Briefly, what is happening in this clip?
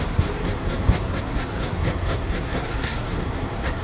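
Black Col-Erase colored pencil drawing quick, short vertical hatching strokes on paper.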